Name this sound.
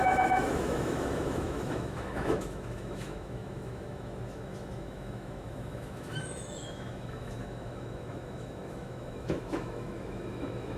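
subway train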